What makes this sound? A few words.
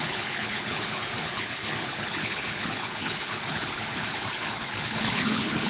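motorcycle engine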